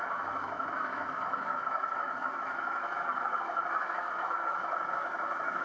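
Loksound XL v4.0 DCC sound decoder in an O gauge model diesel locomotive playing a steady diesel engine running sound through the model's speaker.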